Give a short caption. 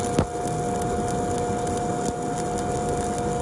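Shielded metal arc (stick) welding with a 7018 electrode: the arc crackles steadily with small pops over a steady two-tone hum, during a horizontal cap pass.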